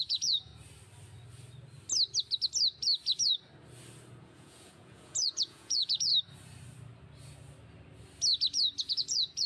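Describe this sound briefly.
Hume's white-eye (pleci auri) singing: a single high chirp.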